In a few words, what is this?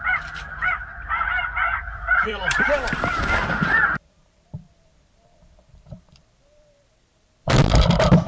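snow goose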